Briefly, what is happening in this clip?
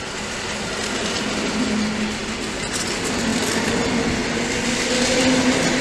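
Electric multiple-unit passenger train approaching and passing at speed.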